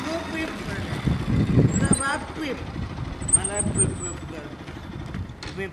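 A motorcycle engine running and pulling away, swelling about one and a half seconds in and again later, with men's voices over it.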